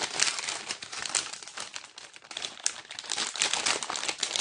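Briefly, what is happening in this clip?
Anti-static bag crinkling continuously as a motherboard is unwrapped from it by hand.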